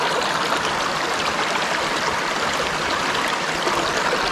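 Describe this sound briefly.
Steady rush of a shallow trout stream running over rocks.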